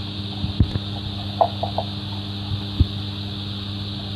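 A steady low hum with a few sharp knocks, the loudest about a second in and another near three seconds.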